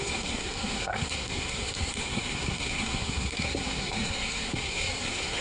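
Underwater reef ambience: a steady low rumble with scattered faint clicks and crackles, and one short, louder pop about a second in.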